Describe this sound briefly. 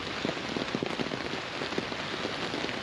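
Steady rain, with many separate drops striking close by in a dense, even ticking.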